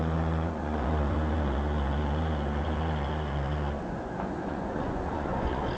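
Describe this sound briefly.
Diesel engine of a Clark wheel loader running with a steady low drone and a faint higher whine.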